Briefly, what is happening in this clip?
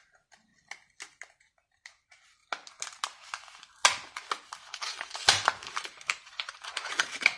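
Plastic blister pack being cut and torn open, the stiff plastic crinkling with sharp clicks and snaps.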